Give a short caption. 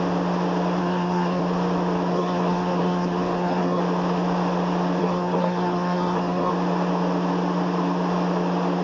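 Ford Y-block V8 running on an engine dyno, loud and steady at a held speed.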